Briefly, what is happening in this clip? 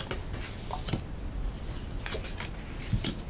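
Tarot cards being flipped over and laid onto piles by hand, one after another: faint, irregular swishes and soft taps of card on card.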